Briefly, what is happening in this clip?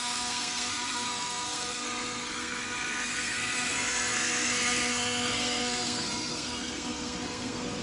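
Deburring machine running, its motors giving a steady whine of several tones, while it removes slag from laser-cut metal parts with a hissing scrape that swells and fades.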